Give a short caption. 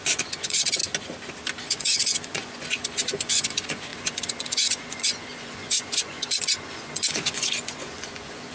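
Trowel scraping polymer-modified thinset across the back of a marble tile, a run of short, irregular scrapes and metallic clicks.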